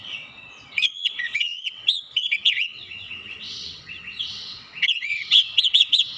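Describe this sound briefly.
Male oriental magpie-robin (kacer) singing.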